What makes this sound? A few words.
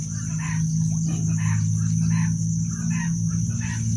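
chicken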